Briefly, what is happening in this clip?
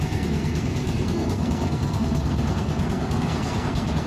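Concrete mixer's engine running steadily under load.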